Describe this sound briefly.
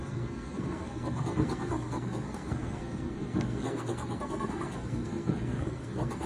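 A coin scraping the latex coating off a paper scratch-off lottery ticket in rapid back-and-forth strokes, a continuous rough scratching.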